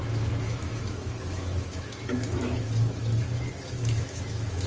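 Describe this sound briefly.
Veg lollipops deep-frying in hot oil in a kadai, sizzling steadily, with the clink and scrape of a steel ladle turning them a few times. A steady low hum runs underneath.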